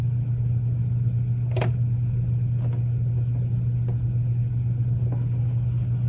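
A steady low hum, with a faint click about one and a half seconds in and a brief hiss near the end.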